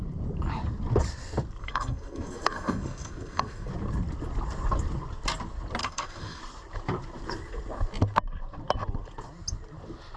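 Sounds aboard a fishing boat on the water: a steady low rumble with scattered knocks and clatter of gear on deck.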